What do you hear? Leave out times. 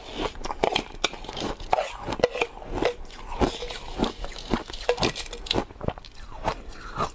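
Close-miked crunching and chewing of big mouthfuls of crushed ice, a dense, continuous run of sharp crunches, with a metal spoon scraping and scooping ice in a glass bowl between bites.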